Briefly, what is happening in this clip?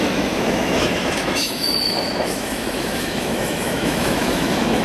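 Freight train cars rolling past at speed: a steady rumble and hiss of steel wheels running on the rails, with a few brief high wheel squeals.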